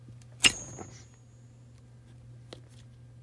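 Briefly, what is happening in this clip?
Large 8 mm anti-spark power connector being pulled apart under a 33-volt load.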